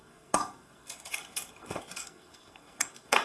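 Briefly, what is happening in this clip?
Measuring spoons clinking and tapping against dishes and an enamelware mixing bowl as small amounts of salt, baking soda and baking powder are measured out. The sound is a scatter of light, irregular clinks and knocks, with a few sharper ones.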